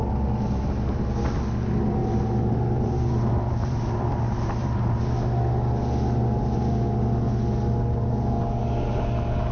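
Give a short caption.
A Mercury 250 Pro XS outboard drives a bass boat at speed, with wind rushing over the microphone.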